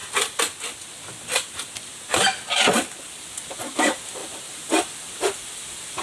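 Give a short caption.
Bamboo poles knocking and clacking together as they are handled and fitted into a shelter frame: a string of sharp, irregular knocks, busiest in the first two-thirds, over a steady high hiss.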